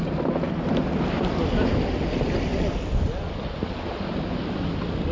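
Wind buffeting the microphone over a steady wash of ocean waves.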